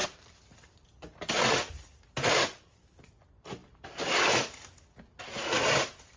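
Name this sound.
scraping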